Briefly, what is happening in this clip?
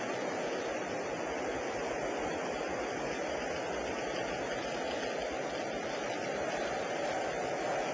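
Strong wind and heavy rain of a tornado storm, a loud, steady rushing noise that holds even without let-up.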